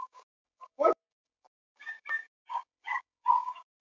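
A dog barking several times in short barks, coming faster in the second half, with one sharper thump about a second in.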